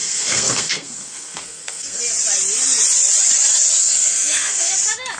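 Russell's viper hissing defensively: a long, steady hiss of about three seconds that swells and then stops, after a brief clatter of objects being shifted at the start.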